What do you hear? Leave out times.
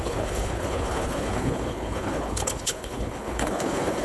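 Heavy rain falling on a car, heard from inside the cabin over the low rumble of the car driving.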